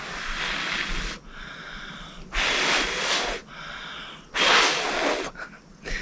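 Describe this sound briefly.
A person blowing hard on a fluffy seed head to scatter the seeds: five loud puffs of breath.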